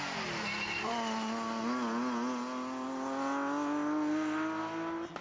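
BMW E36 3 Series race car's engine pulling hard, its pitch dipping briefly at the start and then rising steadily for about four seconds, with a short wavering partway through. Near the end it breaks off sharply into a lower, level engine note.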